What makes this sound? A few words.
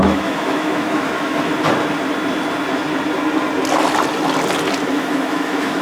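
factory machinery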